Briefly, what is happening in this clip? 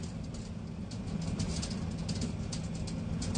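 Scania N94UB bus's diesel engine running, heard from inside the passenger saloon as a steady low drone with faint tones that drift slightly in pitch.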